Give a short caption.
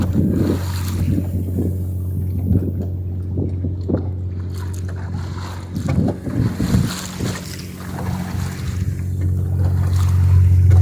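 Water splashing and lapping against the hull of a small sailboat moving slowly in light wind, with wind on the microphone and a steady low hum underneath.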